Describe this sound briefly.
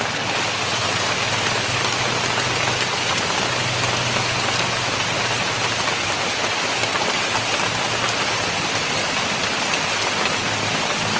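Steady rain falling on forest foliage: an even hiss with the odd single drip tick.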